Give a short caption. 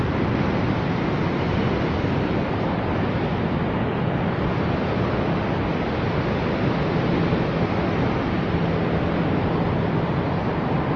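Steady rushing noise of the Zambezi's whitewater in the gorge below the bridge.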